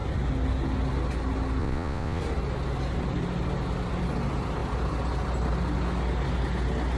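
MAN concrete mixer truck's diesel engine running steadily, with an even hiss over it; the sound cuts off abruptly near the end.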